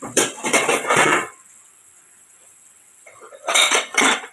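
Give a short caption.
A spatula scraping and clanking against a wok while stir-fried basil chicken is tossed and scooped up, in several short bursts with pauses between.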